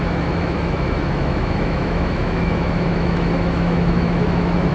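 Steady machine hum over an even rush of air-like noise, holding at one level throughout with a low drone and a faint high whine.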